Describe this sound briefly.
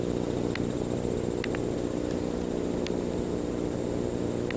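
A steady low hum made of several held tones, with a few faint clicks scattered through it.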